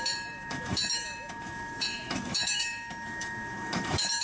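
Antique hand-pumped fire engine (hand tub) being worked by its crews on the pumping brakes: a burst of metallic clanking and ringing with a thud comes with each stroke, about every one and a half seconds.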